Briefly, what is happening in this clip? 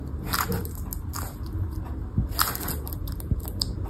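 Bearded dragon biting and licking a soft banana: faint, irregular wet clicks and smacks of its jaws and tongue.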